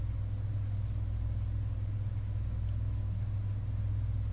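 Steady low hum with no change and no distinct knocks.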